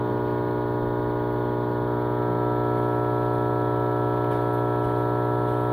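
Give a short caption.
PowerJack 15000 W split-phase inverter humming under heavy load: a steady low electrical hum with many overtones.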